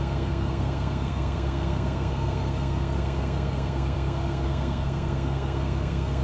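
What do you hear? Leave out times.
School bus engine idling steadily, heard from inside the cabin at the driver's seat.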